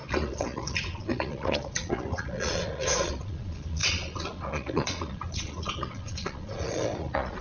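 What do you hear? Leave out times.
Close-miked chewing of mouthfuls of beef curry and rice.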